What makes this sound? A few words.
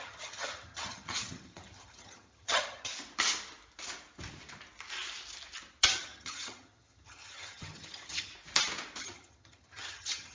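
scraper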